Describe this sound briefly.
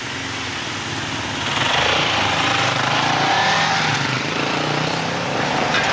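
Road vehicles driving past close by as traffic resumes over a level crossing.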